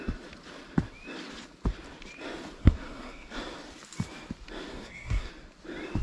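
A hiker's footsteps on a mountain trail, about one thudding step a second, with a short high squeak between steps.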